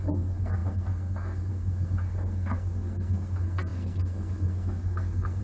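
A steady low hum, with faint scattered taps and clicks as decorative crosses are handled and moved on a table.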